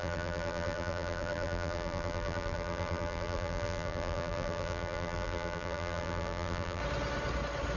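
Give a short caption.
Kubota DC-105X rice combine harvester's diesel engine running steadily while its unloading auger discharges grain into a truck. It is a constant drone with a steady hum above it and no change in pitch.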